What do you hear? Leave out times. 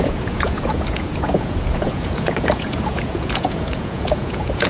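Water lapping and splashing around a small wooden boat, with many short, irregular splashes and light knocks.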